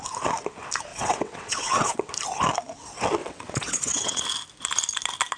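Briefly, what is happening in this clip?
Tiny hard candy beads being crunched and chewed in the mouth, close on a clip-on microphone: a dense, continuous run of crisp cracks.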